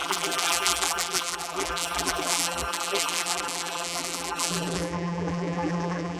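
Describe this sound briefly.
Hot spring water gushing from a pipe outlet and splashing into a steaming pool.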